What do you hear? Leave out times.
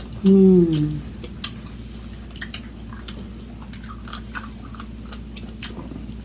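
Close-up mouth sounds of people eating boiled seafood such as crab and shrimp: scattered wet smacks and small clicks.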